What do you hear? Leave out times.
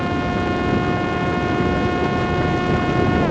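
Parrot Disco fixed-wing drone's electric motor and rear pusher propeller whining steadily in flight, with wind rushing over the airframe.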